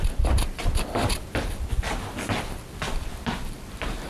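Footsteps on a hardwood floor with handling noise from a body-worn camera: an irregular scatter of light clicks and low thumps.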